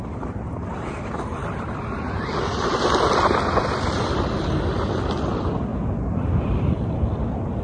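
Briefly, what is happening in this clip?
RC monster truck running over dirt and gravel, swelling louder as it comes close.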